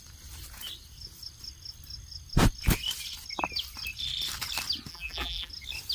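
Two sharp clicks close together a little under three seconds in, then crickets chirping in a steady high trill, about five pulses a second.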